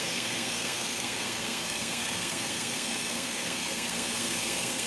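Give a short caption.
Q-switched tattoo-removal laser firing.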